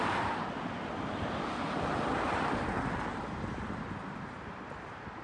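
A car passing on the street, its tyre and engine noise slowly fading away, with wind buffeting the microphone.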